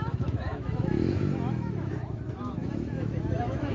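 A small motor vehicle's engine running steadily with a fast, even pulse, with people talking over it.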